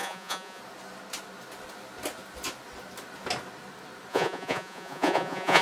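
Kitchen clatter: a metal spatula clinking into a small glass bowl, then scattered knocks and clattering of kitchenware, busiest about halfway through, over a faint steady hum.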